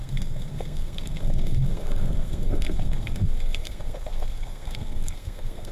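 Underwater ambience through a GoPro's waterproof housing: a low muffled rumble of water moving around the camera, with many scattered faint clicks and crackles.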